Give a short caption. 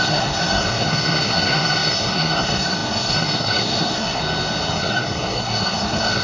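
Steady high-pitched whine of an airliner's jet turbine running at idle, several tones held constant over a low rumble, easing slightly as the aircraft moves away.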